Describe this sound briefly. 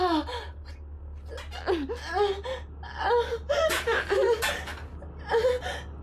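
A woman sobbing and wailing in distress.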